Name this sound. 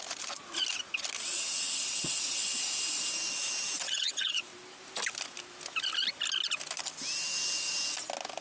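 heat gun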